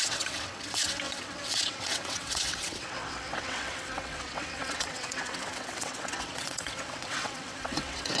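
A kitchen knife chopping green onions on a wooden chopping board: a few crisp chops, a little under a second apart. Then a wok of soup simmering over a wood fire, with a short louder rustle and splash near the end as the chopped onions go in.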